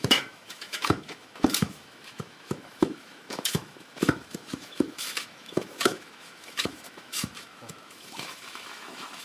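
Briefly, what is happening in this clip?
Steel shovels scraping and striking a concrete floor in quick, irregular strokes while dry sand and cement are turned for mortar.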